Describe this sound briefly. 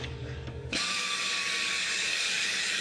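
Pneumatic air drill boring a hole in a riding mower's fender pan, the bit clicking and rattling in the metal.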